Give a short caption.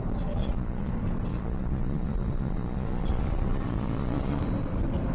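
Car engine drone and tyre noise of freeway driving, heard from inside a moving car; the engine note shifts in pitch a few times, with a few faint clicks.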